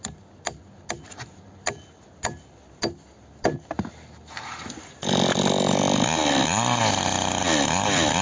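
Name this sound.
chainsaw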